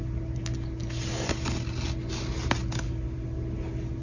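Soft rustling and a few small clicks of yarn and crocheted fabric being handled as a yarn needle is drawn through for whip-stitch seaming, over a steady low electrical hum.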